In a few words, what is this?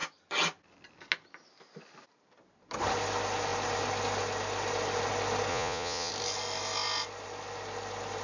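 power tool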